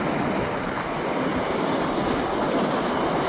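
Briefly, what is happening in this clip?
Whitewater rapids of a grade 3/4 river rushing and churning close around a kayak running them, the noise swelling and easing as the boat passes through waves.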